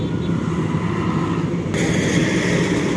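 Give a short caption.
Highway traffic: heavy trucks' diesel engines running and driving past.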